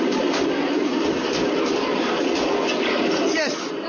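Several children's voices shouting and calling over one another in a continuous jumble, with a few sharp clicks mixed in. It dies down just before the end.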